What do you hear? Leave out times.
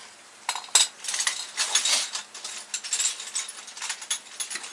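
Ratchet wrench clicking and metal socket extension clinking as a bolt is worked on an engine mount.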